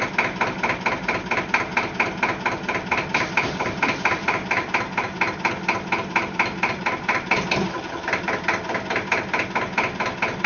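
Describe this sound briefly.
Air-cooled Deutz diesel tractor engine running under load with a steady, even pulsing beat as it drags a heavy stone well cover upright by a bar and cable.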